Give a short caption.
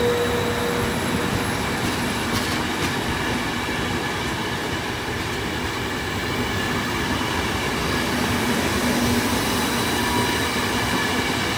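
E402B electric locomotive hauling a passenger train past and away.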